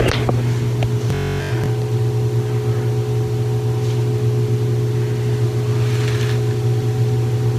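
A steady low hum made of several fixed tones, with one sharp click just under half a second in and a fainter one shortly after.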